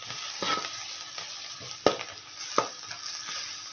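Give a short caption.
Sliced onions and whole spices sizzling in hot oil in a kadhai as they brown for a kadhi tadka, with a metal spoon stirring and scraping through them and clicking against the pan a few times.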